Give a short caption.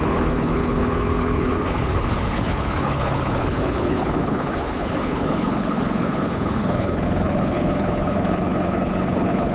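Onboard sound of a kart's GX200 200cc single-cylinder four-stroke engine under race load, its pitch rising and falling as it accelerates down the straights and eases off into corners.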